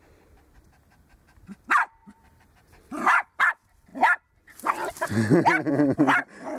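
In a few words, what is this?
dog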